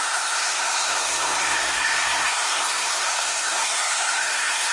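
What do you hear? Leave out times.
Oregon CS1500 electric chainsaw cutting through a log. Its motor whine dips in pitch and recovers as the chain bites under load. The chain has its rakers ground off and cuts very aggressively.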